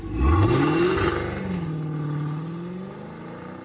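Car engine revved once: its pitch climbs sharply about a third of a second in and is loudest for the next second, then eases back down and settles to a steady idle.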